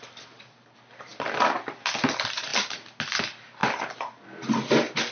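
A foil-wrapped trading card pack being pulled from its cardboard hobby box and handled, giving a run of irregular crinkles and crunches after about a second and a half of near-quiet.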